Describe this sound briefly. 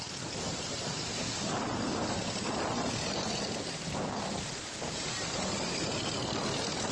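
Tractor engine running under load.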